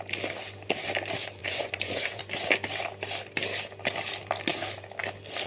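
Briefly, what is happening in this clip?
A plastic spoon stirring shredded carrot, corn kernels and spring onion in a plastic bowl, making irregular rustling and scraping strokes as the ground spices are mixed evenly through the fritter mix.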